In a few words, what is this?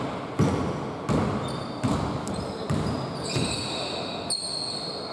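basketball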